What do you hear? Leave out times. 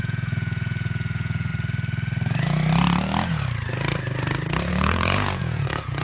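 Honda RTL trials motorcycle's four-stroke single-cylinder engine running at low revs.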